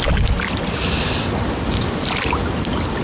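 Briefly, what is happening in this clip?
Water splashing and sloshing, with scattered short clicks, over a steady low rumble.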